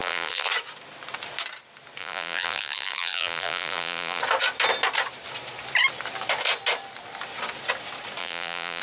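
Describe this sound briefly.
Intermittent quiet handling noises of old car parts being picked up and sorted: short scrapes, rustles and light clinks.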